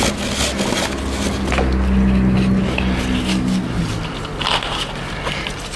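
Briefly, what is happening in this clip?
Diesel fuel filter bowl being spun off its filter head by hand, with scratchy rubbing and creaking of the threads and housing.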